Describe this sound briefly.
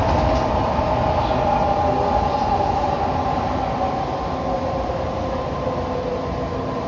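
Odakyu 2000 series electric train running through a tunnel, heard from inside the driver's cab. Under the steady rumble.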